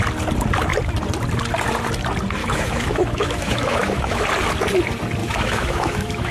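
Bare feet wading and kicking through shallow water in a flooded grassy field, with irregular splashing and sloshing.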